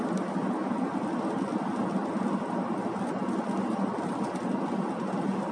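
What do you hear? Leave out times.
Steady road and tyre noise of a car travelling at highway speed, an even rush with no sudden changes.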